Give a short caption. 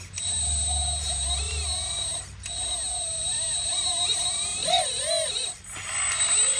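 1/14-scale RC hydraulic excavator working: its electric hydraulic pump runs with a steady high whine, while a lower whine keeps rising and falling in pitch as the arm and bucket move under load, cutting in and out many times.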